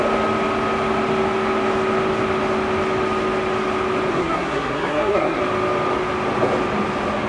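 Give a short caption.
Saikyo Line 205 series electric train running at a steady speed, heard from inside a motor car: a steady, multi-tone whine from its externally fan-cooled MT61 traction motors over the rumble of wheels on rail, with a few faint clicks.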